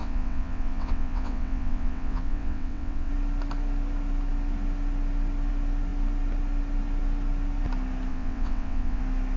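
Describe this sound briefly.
Scattered computer keyboard keystrokes and mouse clicks over a steady low electrical hum.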